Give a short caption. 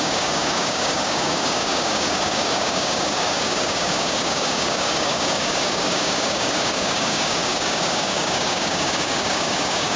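Waterfall and river rapids in heavy, churning flow: a loud, steady rush of water that doesn't change.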